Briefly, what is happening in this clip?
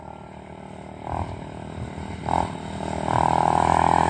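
Motor vehicles passing along the road under a steady engine hum.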